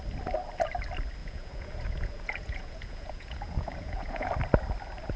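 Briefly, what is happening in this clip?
Muffled underwater ambience heard by a submerged camera: a steady low rumble of water movement that swells and fades, with scattered sharp clicks and knocks.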